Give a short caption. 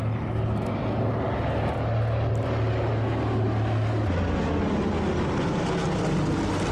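Four radial engines of a B-24 Liberator bomber passing low overhead.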